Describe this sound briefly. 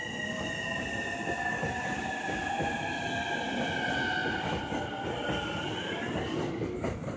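Tokaido Line electric commuter train pulling away from the platform.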